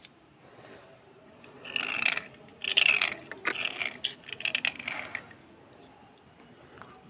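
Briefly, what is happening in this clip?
A thin steel blade scraping along a slate pencil in short strokes, shaving off powder. There are about three strokes, a pause.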